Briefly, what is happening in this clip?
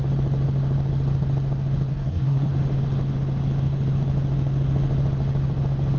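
Helicopter in flight: the steady drone of its engine and rotor, with one strong low hum over a rushing noise.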